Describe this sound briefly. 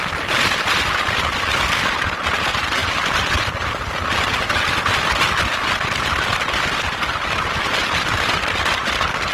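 Steady rushing noise of a motorcycle on the move: wind over the microphone with the vehicle's running noise underneath, unchanging throughout.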